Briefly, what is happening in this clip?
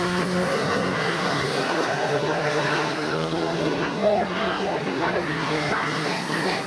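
Several small racing motorcycle engines revving hard as a pack passes through the corners, their pitch repeatedly climbing and dropping with throttle and gear changes, with the sounds overlapping throughout.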